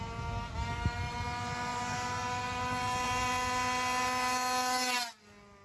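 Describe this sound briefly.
Goped GSR Sport scooter's GP460 two-stroke engine running at high revs.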